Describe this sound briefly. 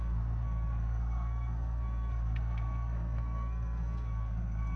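Wheel loader's diesel engine running under load, with its backup alarm beeping at an even pace throughout.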